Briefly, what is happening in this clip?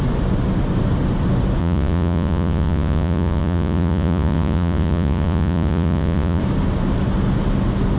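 Inside the cabin of a 2006 BMW 118i: its 2.0-litre four-cylinder petrol engine running steadily at high revs at about 200 km/h, under a constant rush of wind and road noise. It stays level throughout, with no gear change.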